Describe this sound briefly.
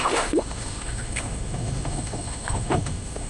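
A fishing reel being cranked against a heavily loaded rod while a hooked fish is fought from a small boat.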